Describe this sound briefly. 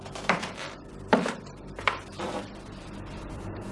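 A low, steady hum that slowly grows louder, with a scattered handful of sharp knocks and clicks in the first two-thirds.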